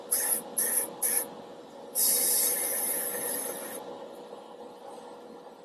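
Airbrush spraying paint in four short puffs about half a second apart, then one longer spray of about two seconds that tails off.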